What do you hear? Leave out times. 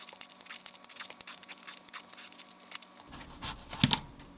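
Korean melon being peeled with a Y-peeler: quick rasping strokes of the blade over the rind.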